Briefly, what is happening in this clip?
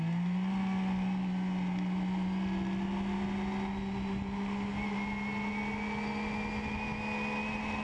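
Yamaha Viper snowmobile's three-cylinder four-stroke engine idling.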